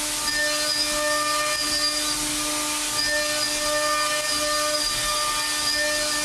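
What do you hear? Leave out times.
Kennametal HARVI III six-flute solid-carbide end mill milling 1018 steel on a CNC machining centre at 15,000 rpm and a 1,000 in/min feed: a steady whine of several tones over a hiss.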